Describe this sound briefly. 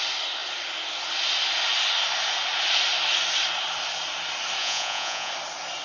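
Jet engines of a Boeing 737-800 (CFM56 turbofans) running as the airliner rolls slowly along the runway.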